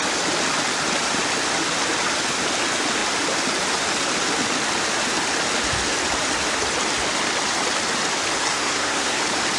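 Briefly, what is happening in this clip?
Narrow waterfall running steadily, a constant rush of falling water.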